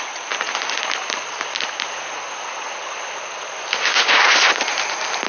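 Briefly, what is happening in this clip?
Footsteps crunching on dry fallen leaves and gravel along a creek bank, irregular.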